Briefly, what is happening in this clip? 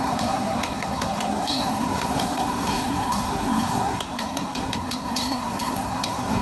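Two metal spatulas clattering and scraping on a large flat iron griddle as a heap of chopped egg bhurji is chopped and turned, in quick runs of metallic taps that come and go. Under them runs a steady sizzle and hum.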